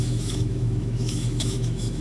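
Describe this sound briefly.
Soft scratchy rubbing of a wooden crochet hook pulling yarn through single crochet stitches, in several short strokes, over a steady low hum.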